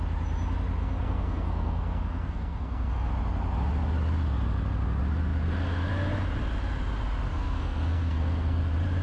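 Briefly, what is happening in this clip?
Triumph Tiger 900 Rally's three-cylinder engine running as the bike pulls away and rides at low speed, its pitch rising and falling with the throttle.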